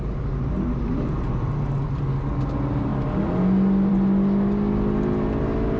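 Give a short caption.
VW Golf 7.5 GTI TCR's turbocharged 2.0-litre four-cylinder pulling hard at track speed, heard from inside the cabin over tyre and road rumble. Its pitch climbs in stretches through the gears.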